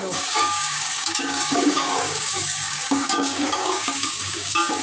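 Water poured into a large aluminium pot of frying chicken and masala and stirred with a metal ladle, a steady rush and bubbling of liquid. The water goes in because the masala is sticking to the bottom of the pot.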